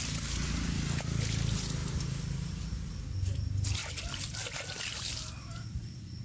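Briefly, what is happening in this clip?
Running water pouring and splashing over a finned metal motorcycle engine part as it is rinsed and rubbed by hand, spilling into a bucket below. This rinses off leftover dish soap that was used to mask the raised lettering for painting.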